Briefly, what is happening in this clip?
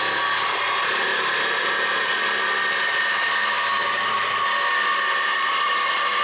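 Black & Decker reciprocating saw with a bimetal blade cutting through the steel wall of an air-compressor tank.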